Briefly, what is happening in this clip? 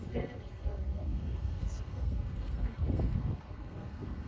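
Wind rumbling on the microphone, with people talking in the background.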